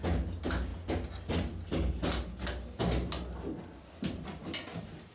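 A quick, irregular run of sharp knocks, about three a second over a low rumble, growing fainter and sparser about halfway through.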